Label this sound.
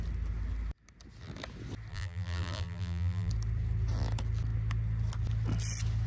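ski boot buckle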